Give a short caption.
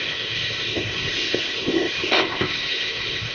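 Tap water running steadily into a stainless-steel kitchen sink.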